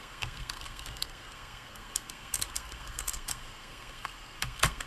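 Typing on a computer keyboard: irregular key clicks, with one louder knock about five seconds in.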